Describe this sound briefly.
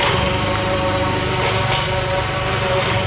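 DJI Phantom 4 quadcopter hovering close by, its four propellers giving a steady buzzing whine of several tones that waver and dip in pitch as the motors adjust thrust.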